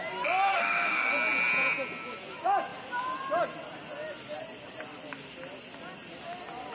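Soccer players shouting to each other across the field. A steady whistle blast comes about half a second in and lasts about a second and a half.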